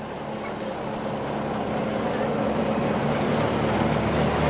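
Engine of a small vintage Shell-BP aviation fuel bowser running as it drives past, growing steadily louder as it comes closer.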